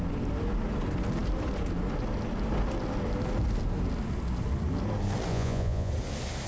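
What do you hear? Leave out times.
Sherp amphibious all-terrain vehicle's engine running, its pitch wavering as it drives through tall grass.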